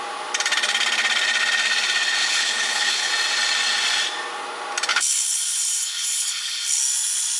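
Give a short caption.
Hollowing tool cutting and scraping inside a cedar blank spinning on a wood lathe, a continuous rough rasping that swells and eases as the cut moves.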